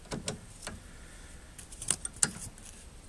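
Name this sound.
ratchet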